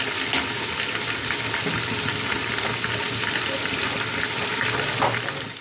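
Chicken pieces deep-frying in hot mustard oil in a kadai: a steady dense sizzle with scattered small pops, one louder pop about four and a half seconds in.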